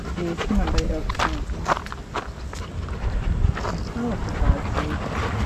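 A dog panting while being walked, with scattered footstep clicks and a few snatches of quiet talk.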